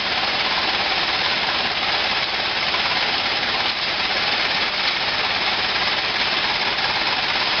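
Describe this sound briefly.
Mitsubishi Colt dump truck's engine running steadily while the raised tipper bed lowers.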